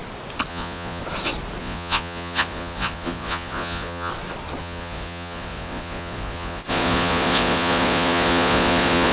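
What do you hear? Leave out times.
Close-up eating sounds of grilled snails being chewed: a string of sharp mouth clicks and smacks over a steady high insect drone.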